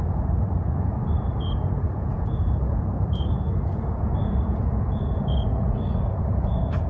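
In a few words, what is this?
animal chirp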